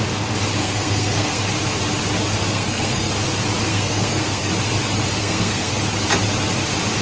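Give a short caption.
Rice husking machine running steadily with a low hum and a rushing hiss, as husked brown rice pours from its outlet spout into a paper rice bag.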